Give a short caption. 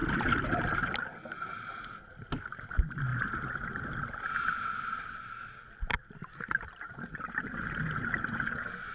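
Scuba diver breathing through a regulator underwater.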